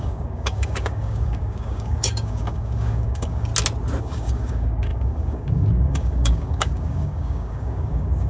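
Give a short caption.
Scattered sharp metallic clinks and taps of hand tools on a vehicle's underside, over a steady low rumble.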